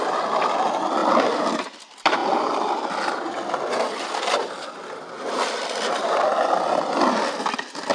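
Skateboard wheels rolling over the rough concrete of an empty swimming pool, a steady grinding rumble with occasional clacks of the board. The rolling breaks off briefly about two seconds in and comes back with a sharp clack.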